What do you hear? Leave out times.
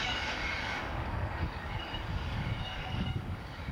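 A Class 37 diesel locomotive hauling coaches, its engine rumbling as it works round a tight curve.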